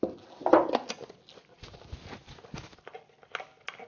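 Handling noise from mixing paint at a workbench: a plastic mixing cup, cans and bottles being picked up and set down, giving a run of clicks and knocks, the loudest a little under a second in.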